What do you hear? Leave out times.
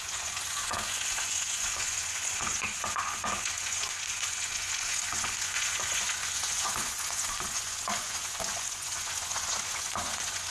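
Prawns frying in butter in a nonstick pan, a steady sizzle.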